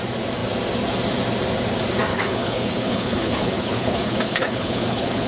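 Steady commercial-kitchen noise: an even sizzling hiss from cooking over a low hum, with a few faint clicks.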